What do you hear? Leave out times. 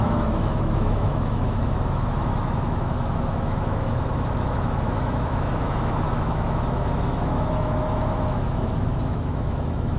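Semi truck's diesel engine running as the rig moves slowly through a truck-stop lot.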